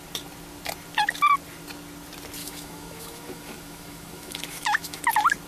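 Short high chirping calls from an animal, a few about a second in and a quick run of them near the end, over a faint steady hum. Light clicks of pins and fabric being handled.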